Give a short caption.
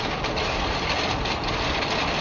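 Street traffic noise.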